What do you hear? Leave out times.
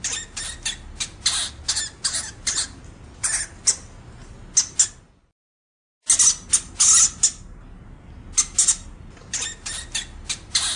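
European hamster (Cricetus cricetus) squeaking: quick runs of short, shrill squeaks, some packed close together.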